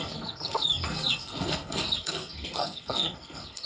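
Chickens in a farmyard: a run of short, high chirps falling in pitch, repeated again and again, with a sharp click about two seconds in.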